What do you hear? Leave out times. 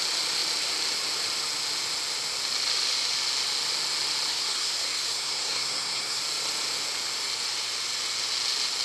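Land Rover engine running as it drives slowly along a rough, wet woodland track, its note rising and falling with the throttle, under a steady high hiss.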